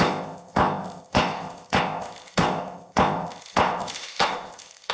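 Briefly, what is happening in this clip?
Hammer blows struck repeatedly.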